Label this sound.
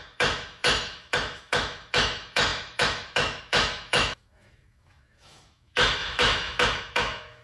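hammer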